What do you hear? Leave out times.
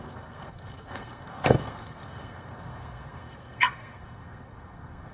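Car doors of a Subaru Impreza sedan shutting.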